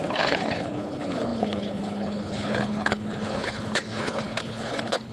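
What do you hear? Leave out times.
Skateboard wheels rolling over smooth concrete, a continuous rumble with scattered sharp clicks and knocks from the board.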